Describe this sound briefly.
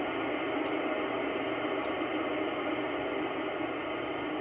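Icom IC-9700 receiving the AO-91 FM satellite downlink: a steady hiss of FM static through the radio's speaker, the satellite signal weak and being lost.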